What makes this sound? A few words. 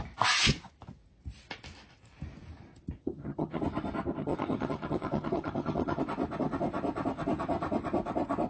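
lottery ticket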